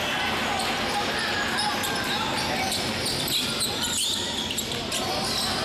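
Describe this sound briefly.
Basketball being dribbled on a hardwood gym floor, with short high squeaks of sneakers and the voices of players and spectators echoing around a large hall.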